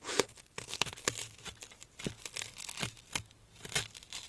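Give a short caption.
Cheetos being crushed under high-heeled sandals on a hard floor: irregular crackling and crunching, with a few louder crunches now and then.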